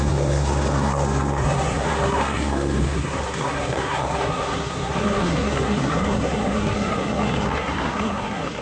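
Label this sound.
helicopter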